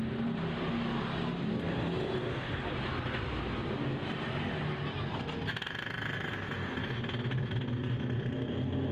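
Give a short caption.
A motor vehicle's engine running steadily and loudly, its pitch shifting a little over time.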